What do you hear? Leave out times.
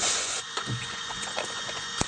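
Arc welder tacking a steel shock mounting tab to the kart frame.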